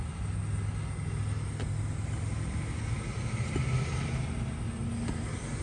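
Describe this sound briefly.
Handheld butane torch flame burning with a steady low roar as it heats vinyl repair compound.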